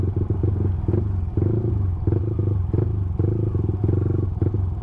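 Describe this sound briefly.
Bored-up Yamaha MX King single-cylinder motorcycle engine heard from the saddle while riding.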